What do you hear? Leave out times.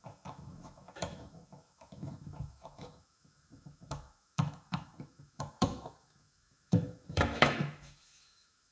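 A precision screwdriver turns the tiny screws of a Sola GO! magnetic pocket spirit level, making irregular small clicks and scrapes along with knocks of the plastic housing being handled on a wooden board.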